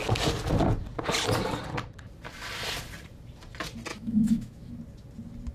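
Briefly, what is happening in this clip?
Close-up unboxing handling sounds: tape tearing and plastic wrapping crinkling as a parcel is opened, with many short knocks and scrapes of the box being handled.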